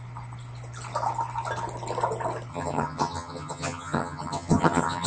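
Water pouring from an upturned plastic water bottle into a glass container, starting about a second in, with a few louder knocks near the end.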